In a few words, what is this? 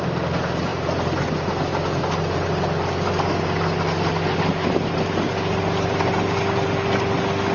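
boat motor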